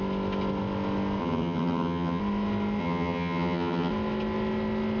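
Toyota MR2 race car's engine heard from inside the cabin, running loud and steady at high revs under load, its pitch creeping slowly upward as the car pulls through the gear.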